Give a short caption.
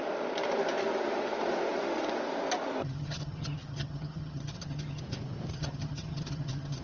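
Oil and caramelizing sugar sizzling and crackling in a wok as banana spring rolls (turon) fry, with occasional sharp clicks of metal tongs against the pan.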